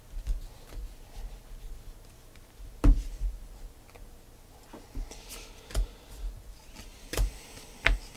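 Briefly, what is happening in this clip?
Trading cards being handled on a table: scattered light taps and clicks.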